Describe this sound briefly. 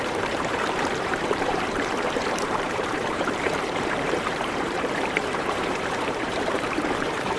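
Rushing water during a flood: a steady, dense, even noise with no breaks or distinct events.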